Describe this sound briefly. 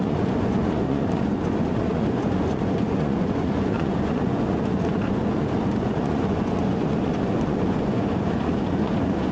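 Cabin noise of an Airbus A330-300 accelerating on its takeoff roll: its Rolls-Royce Trent 700 engines at takeoff thrust and the rolling of the airframe make a loud, steady rumble.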